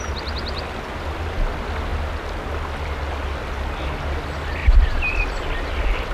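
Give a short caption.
River water flowing and lapping over a flat rock shelf: a steady rushing over a low rumble.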